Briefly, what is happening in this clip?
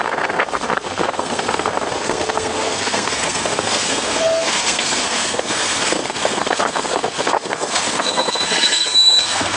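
Wheels of a slow steam-hauled brakevan train clattering and knocking over rail joints in a steady rolling rumble.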